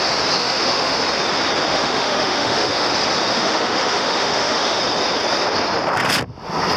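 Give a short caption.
Steady rushing wind and road noise of a car driving at speed, heard from inside the car.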